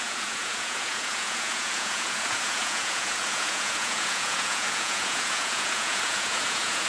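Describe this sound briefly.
Shallow river water rushing steadily down a small sloping weir, a constant even rush with no breaks.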